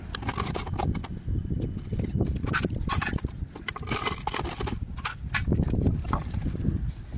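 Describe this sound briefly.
Terracotta clay roof tiles being set back in place by hand, with repeated clinks, knocks and scrapes of tile on tile.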